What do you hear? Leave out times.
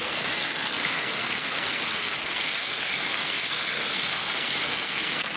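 Shallow forest stream flowing over rocks.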